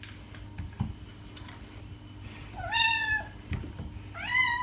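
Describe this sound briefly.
Domestic cat meowing again and again.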